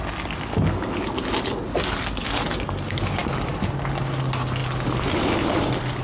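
Thick mayonnaise-dressed potato salad being stirred in a stainless steel bowl with a wooden spoon: wet, sticky mixing sounds with scattered clicks of the spoon against the bowl.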